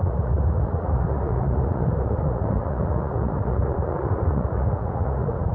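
SpaceX rocket engine firing on a test stand, heard from a distance as a steady low rumble.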